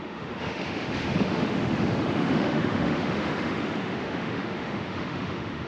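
Small ocean waves breaking on the beach: the surf noise swells about a second in and slowly fades.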